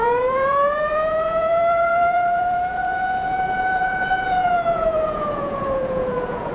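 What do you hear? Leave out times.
A wailing siren in slow cycles: it falls away.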